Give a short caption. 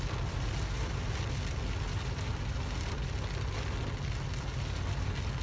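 Torrential rain hitting a moving car's windshield and roof, heard from inside the cabin, over a steady low rumble of the car driving. Loud and even throughout, with a dense patter of drops.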